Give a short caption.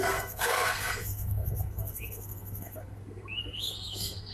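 Birds calling: a few separate calls.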